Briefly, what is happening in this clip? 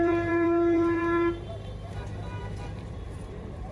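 Busy street traffic with a steady engine hum and background chatter.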